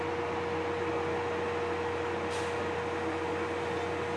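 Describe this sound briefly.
Steam locomotive C57 180 running slowly tender-first: a steady hiss of escaping steam with a constant whine under it.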